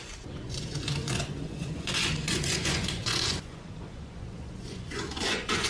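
Masking tape being peeled off a hatchet head's steel blade by gloved hands, in a series of short pulls. The busiest stretch is in the middle, and two more pulls come near the end.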